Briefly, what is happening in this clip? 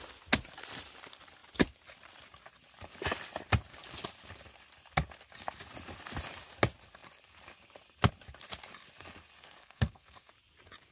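A short-handled mattock chopping into a bank of dry, crumbly earth.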